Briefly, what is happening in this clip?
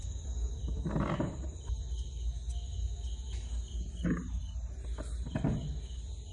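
Cordless drill running under load.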